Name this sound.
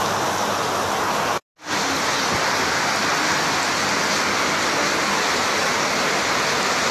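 hiss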